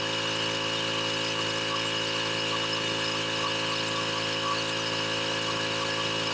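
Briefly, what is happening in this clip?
Pressure washer running steadily with no change in pitch or level.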